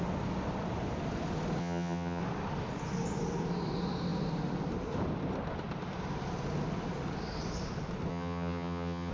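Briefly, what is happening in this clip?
Racing go-kart engine running hard, its pitch rising and falling as the kart speeds up and slows.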